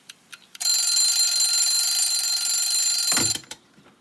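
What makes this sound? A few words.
alarm clock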